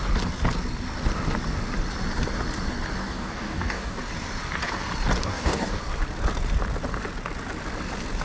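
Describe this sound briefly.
Mountain bike riding over a rocky trail section: tyres, frame and drivetrain rattling and knocking as it bounces over rocks, with many short clatters over a steady low rumble.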